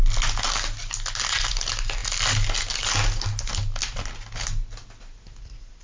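Crinkling and tearing of a foil Magic: The Gathering play booster wrapper being ripped open by hand and pulled apart. The crackling dies away about four and a half seconds in as the cards come out.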